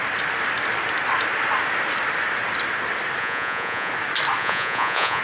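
Steady background hiss with a few sharp clicks, the loudest about five seconds in, from small hardware being handled during a shifter bolt-up.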